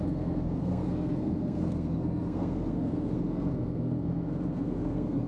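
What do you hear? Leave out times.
Yamaha jet ski's engine running at steady throttle, a constant droning note that neither revs up nor drops off.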